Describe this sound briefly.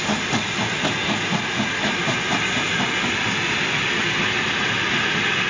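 Two steam locomotives working hard in double-heading, their exhaust chuffing in a steady beat that quickens, with hissing steam. Later the beats blend into the steady rumble of the passenger coaches rolling past.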